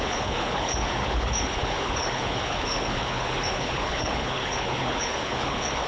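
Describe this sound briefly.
Steady rush of stream water running over rocks.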